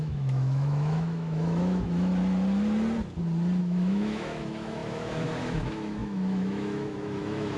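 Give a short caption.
Nissan Patrol comp truck's engine revving hard under load up a steep dirt track, its pitch climbing, dropping back and climbing again over and over.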